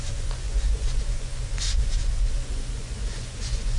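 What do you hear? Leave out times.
Fingers handling monofilament fishing line and a small rubber line stopper on its threader.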